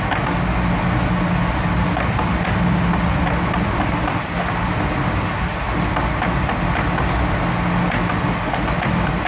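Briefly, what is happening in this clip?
Sharp plastic clicks, some single and some in quick runs, as the ribbed focus wheel of a Pixamo Vemo Q3 mini projector is rolled back and forth under a fingertip, over a steady low hum.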